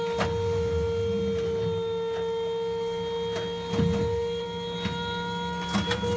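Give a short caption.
Steady hum of an M1 Abrams tank's turret systems heard from inside the turret, made of several constant whining tones.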